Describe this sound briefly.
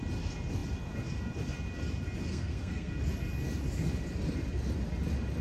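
Union Pacific freight train rolling through a grade crossing, its wheels rumbling and clacking over the rails.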